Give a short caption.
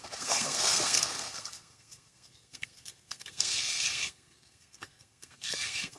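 A hooked arapaima splashing and churning at the water's surface while being played on a rod, in several bursts.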